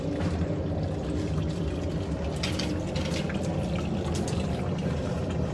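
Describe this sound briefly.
Portable mini glass furnace running with a steady rushing noise while it is lit, with a few brief clicks now and then.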